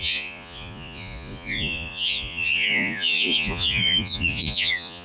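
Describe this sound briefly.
A chorus of small birds chirping and twittering, many short quick notes overlapping. It starts abruptly after near silence and carries on without a break.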